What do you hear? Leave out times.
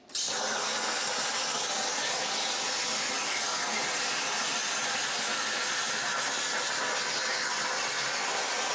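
Plasma cutter torch on a Langmuir Systems Crossfire Pro CNC table cutting 14-gauge steel sheet at raised air pressure: a loud, steady hiss of the arc and its air.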